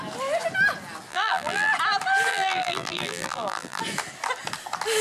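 People's voices with loud, high calls about a second in. A horse's hooves tap on the arena surface as it trots past, heard as quick irregular ticks over the second half.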